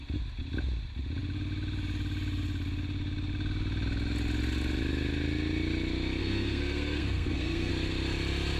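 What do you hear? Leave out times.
Ducati Monster 795's air-cooled L-twin engine heard from the rider's seat, pulling through the gears.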